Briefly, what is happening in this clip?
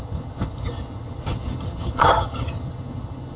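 Kitchen knife slicing a jujube on a plastic cutting board: a few separate cuts.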